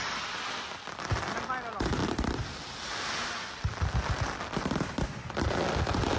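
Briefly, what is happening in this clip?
Fireworks display.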